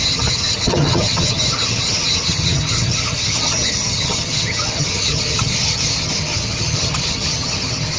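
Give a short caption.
Steady high-pitched chorus of insects chirring in a summer garden, with a few soft knocks and rustles now and then.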